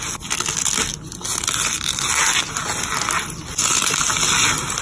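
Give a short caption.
Hands squeezing and crushing gym chalk blocks packed in cornstarch. The cornstarch squeaks and crunches, and the chalk crumbles, in repeated irregular squeezes.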